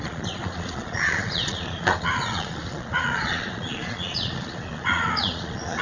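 Birds calling: many short calls sliding down in pitch, about one every second, some fuller and lower, others thin and high, over a faint low hum, with a couple of sharp clicks about one and a half seconds in.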